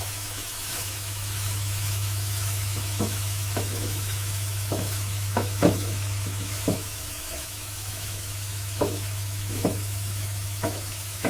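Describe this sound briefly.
Brinjal (eggplant) strips sizzling as they fry in a pan while a wooden spatula stirs them.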